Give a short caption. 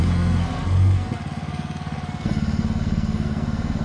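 Shed mule's engine working under load while the machine is stuck in mud and not moving.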